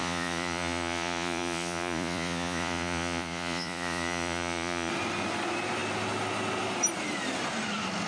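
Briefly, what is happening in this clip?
WHITEGMC Xpeditor WX-42 roll-off truck's diesel engine revving up, holding, and dropping back again and again.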